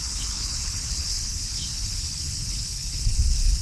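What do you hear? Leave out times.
Cicadas calling in a chorus, a steady high buzzing hiss that does not let up.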